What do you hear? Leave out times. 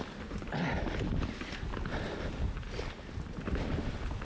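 YT Jeffsy full-suspension mountain bike riding down a dirt singletrack: tyre noise over the ground with scattered clicks and rattles from the bike, under a heavy rumble of wind on the camera microphone.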